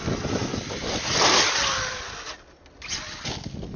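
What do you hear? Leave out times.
Arrma Kraton 8S electric RC truck being driven hard over rough ground.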